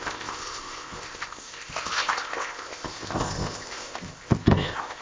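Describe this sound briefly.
Dry cattail and reed stalks rustling, crackling and scraping against a kayak and the camera as the kayak pushes through them.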